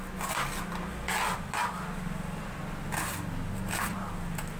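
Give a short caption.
Kitchen knife slicing small onions on a plastic cutting board.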